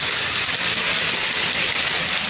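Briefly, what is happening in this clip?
A model passenger train rolling past close by: a faint, steady rattling hiss of its small wheels on the track.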